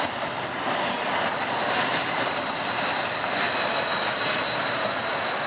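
Siemens Combino low-floor tram passing close on curved street track, its wheels running with a steady rumble on the rails and giving short high squeaks from time to time.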